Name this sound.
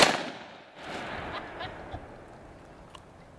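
handgun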